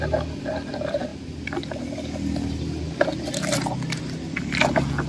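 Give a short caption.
Plastic toy tanker truck's wheels crunching over dry dirt and leaf litter as it is pulled along on a rope.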